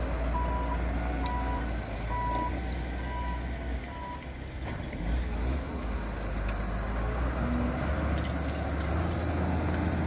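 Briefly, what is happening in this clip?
LOVOL FL936H wheel loader's Weichai diesel engine running under work.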